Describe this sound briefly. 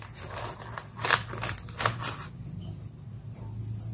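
A metal spoon scooping cornstarch out of a crinkly paper-and-plastic packet in short bursts.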